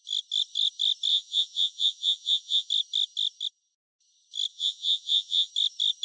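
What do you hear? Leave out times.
Grasshopper stridulating.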